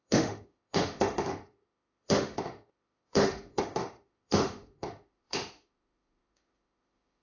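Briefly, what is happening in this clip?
Hammer blows on a steel pin punch driving the rusted pivot pin out of an old pair of pliers.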